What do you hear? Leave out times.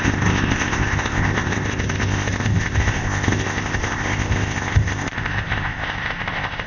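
Dual-shield flux-cored arc welding with .045 wire on a vertical-up joint: a steady crackling hiss from the arc as the bead is run.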